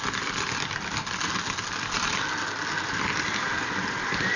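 Electric hand mixer running at high speed, its twin beaters whipping egg whites and sugar into meringue in a bowl. A faint steady whine comes in about halfway through.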